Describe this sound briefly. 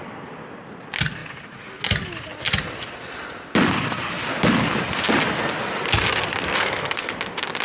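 Aerial firework shells bursting overhead.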